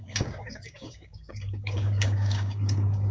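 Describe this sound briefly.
Close-up eating sounds of a person chewing and biting on pieces of duck curry eaten by hand, with many short wet mouth clicks and smacks.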